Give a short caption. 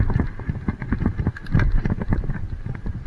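Mountain bike rattling and knocking as it rolls over asphalt, picked up by a body-mounted camera.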